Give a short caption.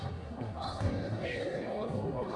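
A Faustball being struck and bouncing on a sports-hall floor.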